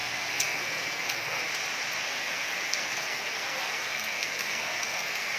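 Heavy rain falling steadily: a dense, even hiss, with a few sharp ticks of drops landing close by.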